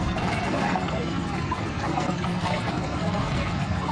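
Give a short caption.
Fast-flowing water rushing steadily down a stone-walled concrete irrigation channel.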